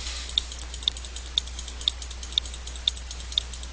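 Computer mouse button clicked repeatedly at an even pace, about twice a second: the 'move up' arrow being clicked over and over to move an item step by step to the top of a list. Under it runs a steady low electrical hum.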